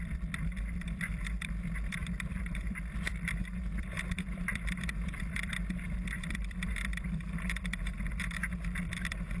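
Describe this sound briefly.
Mountain bike descending a rough dirt trail, heard from a camera mounted on the bike: a steady roar of wind and rolling noise on the microphone, full of quick rattles and knocks as the bike shakes over the ground.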